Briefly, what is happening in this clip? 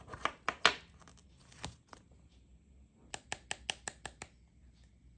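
Packaging of a blind-box toy capsule being torn open in a few loud ripping bursts.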